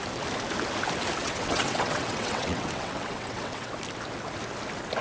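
Steady hiss and wash of surf running over a rocky shoreline, with a few light clicks near the end.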